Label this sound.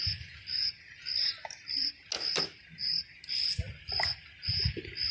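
insect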